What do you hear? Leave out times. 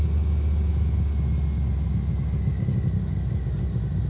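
A 2017 Triumph Street Triple 765R's inline three-cylinder engine heard through an SC Project SC1-R titanium exhaust from on board. The engine note sinks slowly as the bike rolls off.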